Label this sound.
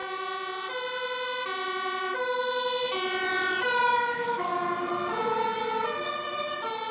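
fire engine siren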